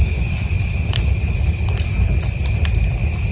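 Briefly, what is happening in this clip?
Wood campfire crackling and popping.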